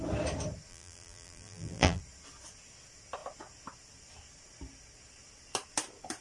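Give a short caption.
A metal spoon scraping and tapping against a plastic tub as butter is scooped out and set on a grill pan.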